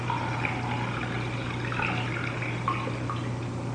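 Hibiscus drink trickling faintly through a mesh strainer into a stainless steel bowl as it is strained, with a few small drips, over a steady low hum.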